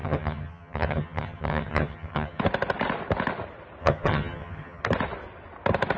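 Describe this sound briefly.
Sustained heavy gunfire: rapid, overlapping shots and machine-gun bursts that go on without a break, with a few deeper, louder thuds among them.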